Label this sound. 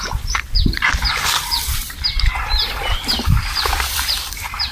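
bird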